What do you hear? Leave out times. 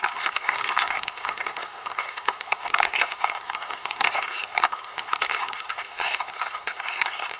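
Laparoscopic needle holder and grasper clicking and scraping while suturing in a box trainer, sped up five-fold into a rapid, faint run of sharp clicks and rustles.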